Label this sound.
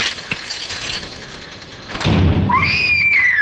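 scream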